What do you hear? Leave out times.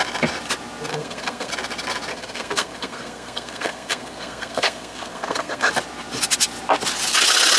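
Sharp chisel paring hardwood inlay flush, heard as faint scattered scrapes and clicks.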